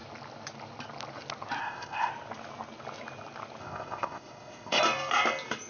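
Vegetable curry simmering and bubbling in a stainless-steel pot, with small scattered clicks. About five seconds in, a steel lid clanks twice against the pot with a short metallic ring.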